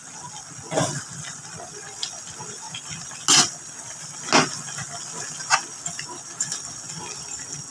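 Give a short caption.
Metal spatula knocking and scraping against an aluminium wok as noodles and vegetables are stir-fried.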